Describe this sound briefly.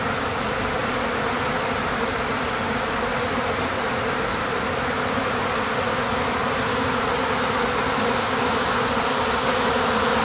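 A swarm of honeybees flying all around, a dense, steady buzzing hum of many wingbeats.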